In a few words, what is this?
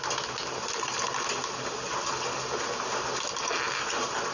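hiss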